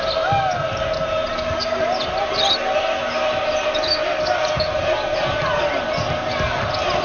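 Basketball arena crowd noise with a steady droning tone running under it, a basketball being dribbled on the hardwood, and short high sneaker squeaks on the court.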